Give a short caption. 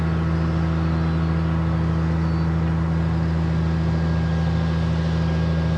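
Liebherr LTM 1500-8.1 mobile crane's six-cylinder diesel superstructure engine running at a steady, unchanging pitch while it powers the hydraulics that luff the lattice jib upward.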